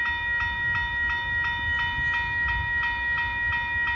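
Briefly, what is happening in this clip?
Railroad crossing warning bell ringing in quick, even, repeated dings, the signal that a train is approaching the crossing.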